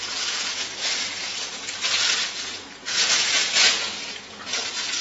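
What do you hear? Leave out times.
Thin plastic bag crinkling and rustling in irregular bursts as a ball of gingerbread dough is wrapped in it by hand, after a quieter start with a soft thump of the dough on the wooden board.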